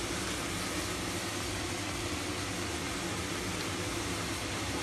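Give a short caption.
Steady, loud droning hum of kitchen noise over a pot of vegetables boiling on a gas stove.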